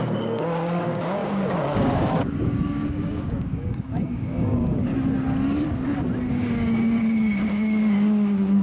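Rally car engines at high revs on a special stage, the pitch climbing and dropping with throttle and gear changes as the cars pass. The engine note changes abruptly twice as a different car takes over.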